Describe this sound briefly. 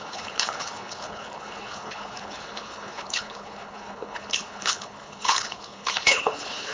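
Close-mouthed eating: chewing and biting on raw beef koi with raw vegetables.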